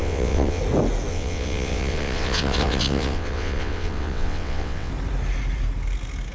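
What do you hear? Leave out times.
Steady wind rush on a handlebar-mounted action camera's microphone, mixed with bicycle tyre noise on asphalt as a gravel bike rolls along.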